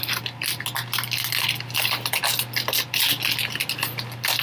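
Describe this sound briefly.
A trading-card pack's plastic wrapper being torn open and crinkled by hand, a busy run of irregular crackling and rustling.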